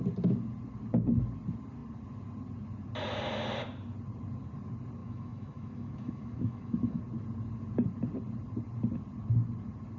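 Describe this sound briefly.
Steady low machinery hum of a ship's bridge.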